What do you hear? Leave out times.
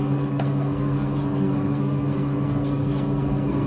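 Steady low machine hum made of several held tones, like a running motor or fan.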